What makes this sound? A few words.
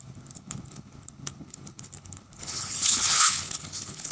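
dry leaves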